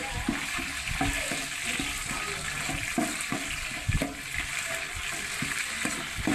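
A hand stirring bay leaves and whole spices in water in an aluminium pot, with irregular splashes and knocks against the metal. A steady hiss from the wood fire under the pot runs beneath.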